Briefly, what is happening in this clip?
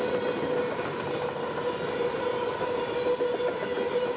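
Covered hopper cars of a freight train rolling steadily past at close range: a continuous rumble of steel wheels on rail with clickety-clack over the joints. A steady ringing tone runs through it.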